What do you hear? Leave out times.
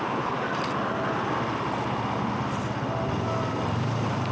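Steady distant rumble that slowly grows louder.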